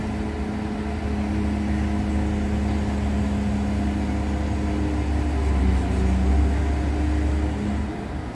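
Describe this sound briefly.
Diesel engine of heavy construction machinery running with a steady hum and low rumble.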